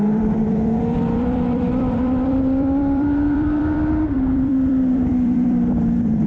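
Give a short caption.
Legend race car's Yamaha four-cylinder motorcycle engine at racing speed on a dirt oval, heard loud from inside the cockpit.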